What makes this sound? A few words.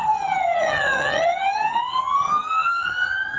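fire truck siren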